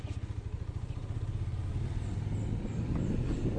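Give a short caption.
Small motorcycle engine running while riding.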